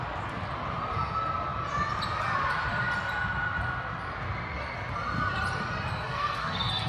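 A girls' basketball game in a gym: the ball bouncing on the court amid voices, with a few short high squeaks.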